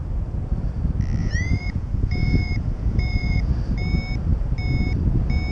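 Paragliding variometer sounding its climb tone: short beeps that repeat about once every 0.8 s, starting about a second in with an upward-gliding first beep, which signals the glider is climbing in a thermal. Wind rushes on the microphone underneath.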